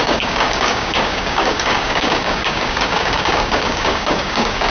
Sound effects > Other
It's raining softly outside and the drops hit the window lightly.